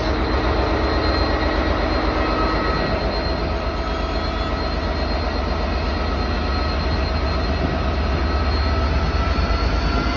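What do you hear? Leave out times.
Freightliner Class 66 diesel locomotive pulling a freight train out of the station, its two-stroke V12 engine under load. It makes a deep steady drone.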